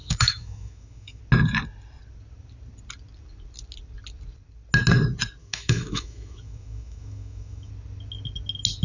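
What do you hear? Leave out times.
Metal tongs tapping and clinking against ceramic bowls as a pork cutlet is turned in flour, dipped in beaten egg and laid into panko crumbs: a handful of separate sharp clicks and soft pats, one of them with a brief ring.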